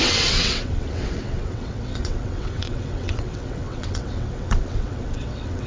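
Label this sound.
mouse click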